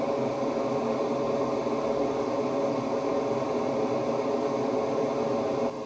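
4-inch booster duct fan exhaust running: a steady rush of air with a steady hum. About five and a half seconds in it drops noticeably quieter.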